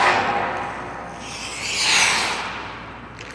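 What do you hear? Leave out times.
Ice hockey skate blades striding and scraping on the ice, with sharp clicks and knocks of a stick and puck.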